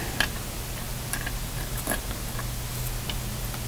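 Computer keyboard: a few scattered light key clicks over a steady low hum.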